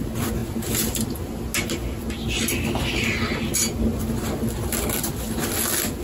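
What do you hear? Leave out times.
Packaging being handled by hand: scattered light clicks, taps and rustles of packing material.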